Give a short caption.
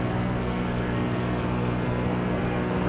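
Single-engine propeller airplane in steady cruise: a constant low engine and propeller drone under a loud rush of airflow over the wing-mounted camera, unchanging throughout.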